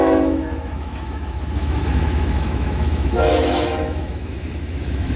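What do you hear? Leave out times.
Locomotive air horn sounding for a grade crossing: three blasts of a multi-note chord.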